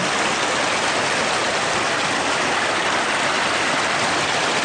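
Creek water rushing and splashing over rocks: a steady, even rush.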